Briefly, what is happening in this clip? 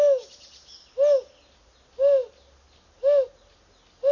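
A man imitating a male Narina trogon's call to draw a territorial male closer.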